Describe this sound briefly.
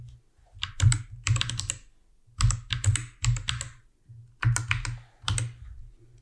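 Typing on a computer keyboard in several short runs of keystrokes with pauses between them.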